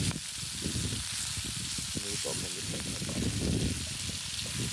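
Sliced onions and yellow peppers sizzling steadily in a frying pan, stirred with a wooden spatula.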